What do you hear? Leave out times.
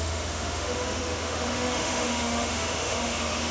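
Diesel truck engines droning under load as heavily loaded trucks climb a steep hill, over a steady hiss of heavy rain.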